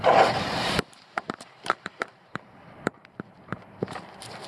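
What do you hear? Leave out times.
Hand scraping and rubbing against the plastic headlight housing and fender liner of a pickup truck, working the turn-signal bulb socket loose.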